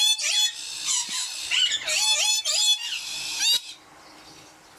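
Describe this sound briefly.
Lorikeets giving shrill, screeching calls: quick runs of short rising and falling notes in several bouts, with short lulls between them.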